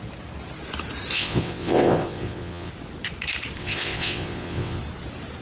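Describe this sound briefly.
Light clicks and taps of small lock parts and screws being handled and set down on a bench mat while a high-security lock cylinder is reassembled.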